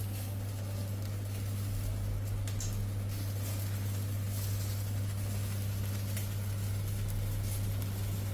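Whole chickens sizzling on turning rotisserie spits in a gas-fired lava-stone roasting grill, with faint crackles and pops and a steady low hum underneath.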